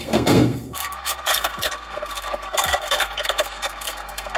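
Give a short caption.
Hard drive tray being slid back into a PC cabinet.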